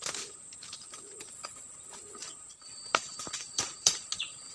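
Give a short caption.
Twigs and leaves rustling and snapping as a man works among shrub branches.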